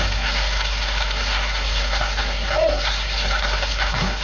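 Butter simmering in a pot as it cooks down into ghee: a steady sizzle with fine crackling as the water boils out of the fat.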